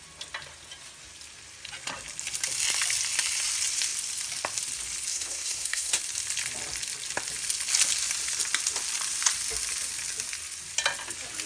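Eggs frying in a skillet: a steady hissing sizzle with scattered crackles and pops, growing louder about two seconds in.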